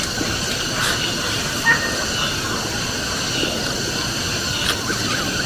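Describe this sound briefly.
Steady high chirring of insects in the surrounding vegetation, with a few faint clicks and taps of chopsticks against a rice bowl while eating.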